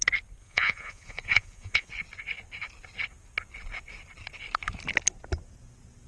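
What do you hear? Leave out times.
Water splashing and dripping on a GoPro's waterproof housing as it is brought up through a small pond's surface and put back under.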